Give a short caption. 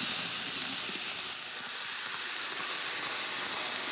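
TOMIX N-gauge model trains running on curved superelevated track.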